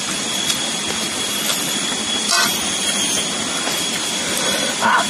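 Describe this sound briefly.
Steady hiss with a constant high-pitched drone, typical of forest insects, and a few short clicks and smacks of someone chewing and eating by hand.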